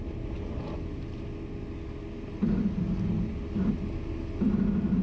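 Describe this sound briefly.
Jeep Cherokee Trailhawk crawling over rocks on a trail, its engine a low steady rumble that grows louder as it approaches, with several short louder surges.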